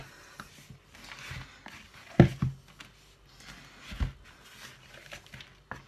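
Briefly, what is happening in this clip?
Hands kneading soft bread dough in a plastic mixing bowl: irregular pressing and rubbing sounds.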